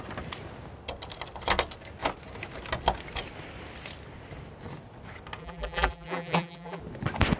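Irregular clicking and rattling, a series of sharp light knocks, the loudest about one and a half seconds in and near the end, over a low steady rumble.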